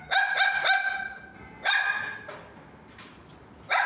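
A girl imitating a dog barking with her voice: a quick run of three barks, one more about two seconds in, and another near the end.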